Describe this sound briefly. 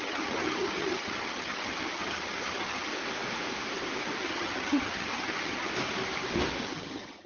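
Waterfall: a steady rush of falling water.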